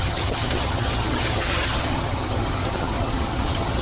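Muddy water rushing through a breach in a beaver dam, over the steady low drone of an excavator's diesel engine running.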